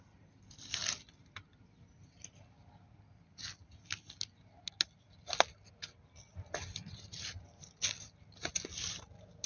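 Dry leaf litter and twigs crackling and rustling in short, irregular crunches and clicks, sparse at first and thickest in the middle stretch.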